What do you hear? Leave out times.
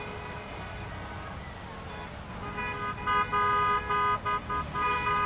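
Vehicle horns honking as convoy vehicles drive past.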